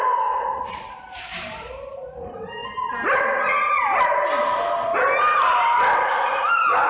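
Small dog barking and howling in drawn-out calls that slide in pitch. There is a short lull about half a second in, then the calls run almost without a break from about two and a half seconds in.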